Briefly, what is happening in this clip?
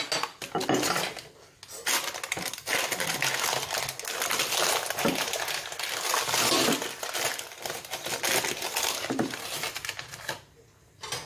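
Parchment baking paper crinkling and rustling as it is handled and peeled off a freshly baked tart base, with a few light clinks of dishware. It comes in irregular stretches.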